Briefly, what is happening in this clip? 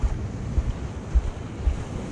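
Surf washing and breaking onto the beach, with wind buffeting the microphone in frequent low thumps.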